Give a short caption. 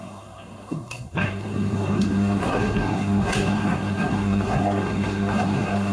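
Midea front-loading washing machine in its first rinse: water running and splashing in the drum over a steady hum.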